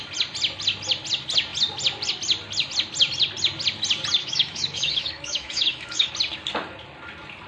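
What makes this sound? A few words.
prinia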